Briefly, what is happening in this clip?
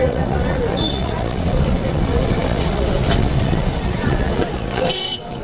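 Low, steady engine rumble of a car creeping through a crowded street, heard from inside the car.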